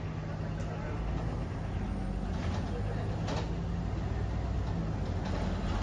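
Volvo B240R city bus engine running steadily under way, heard from inside the passenger cabin as a low hum, with a couple of sharp clicks about two to three seconds in.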